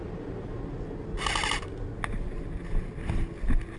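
Footsteps and rustling through leaf litter and undergrowth, with the body-worn camera jostling. A short buzzing burst about one and a half seconds in, a single click soon after, and heavier footfall thuds near the end.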